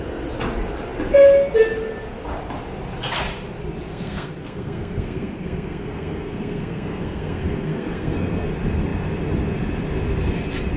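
New York City subway train at a station stop: the two-note falling door chime sounds, the sliding doors knock shut, and the train pulls away, its low rumble of wheels on track slowly growing louder.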